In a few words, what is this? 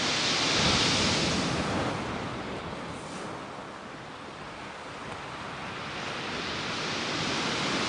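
ocean waves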